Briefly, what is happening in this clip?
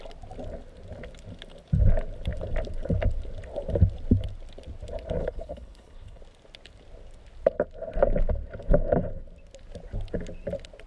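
Underwater noise heard through a GoPro's waterproof housing: a steady low rumble of moving water, with many scattered clicks and knocks.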